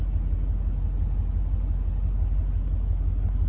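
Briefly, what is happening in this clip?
Vehicle engine running, heard from inside the cab while it moves slowly: a steady low rumble.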